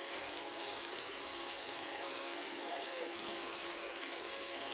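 Taro-stolon curry simmering softly in a pan, with small scattered pops, under a steady high-pitched whine.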